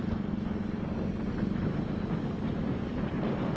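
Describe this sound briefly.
Motorcycle engine running on the move, its pitch rising and falling with the throttle over a steady rushing noise.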